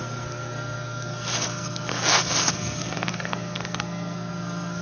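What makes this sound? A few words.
surgical drape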